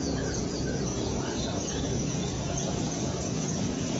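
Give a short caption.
Steady high-pitched insect trilling in forest.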